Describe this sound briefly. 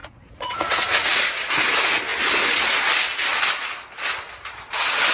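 Thin titanium sheet flue of a Wild Wild West titanium wood stove being unrolled from its coil: two sharp metallic clicks.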